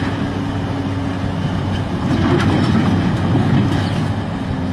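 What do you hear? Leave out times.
XCMG XE215BR crawler excavator running, its diesel engine steady under a constant whine, with several sharp metal clanks as the machine works its boom on the trailer.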